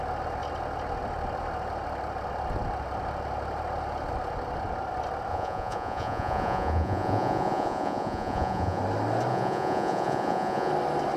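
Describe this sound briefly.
Nissan GU Patrol's TD42 six-cylinder diesel engine driving on soft beach sand.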